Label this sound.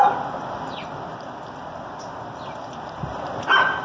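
dog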